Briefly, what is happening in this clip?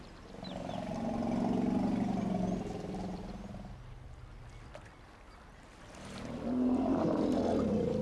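African elephants calling.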